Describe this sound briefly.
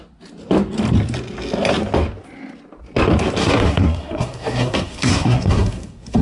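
Irregular knocks, thunks and clatter as a plastic milk crate and anchor hardware are handled and set in place on a kayak hull, with rustling between the knocks.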